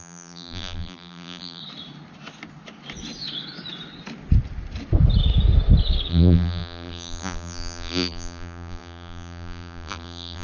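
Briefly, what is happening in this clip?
Small birds chirping in the background, with scattered clicks and rustles from hands handling motorcycle parts. A few stretches of low rumbling come and go.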